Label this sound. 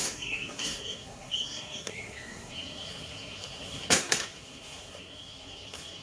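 birds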